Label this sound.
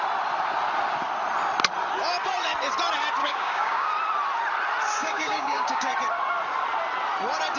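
cricket crowd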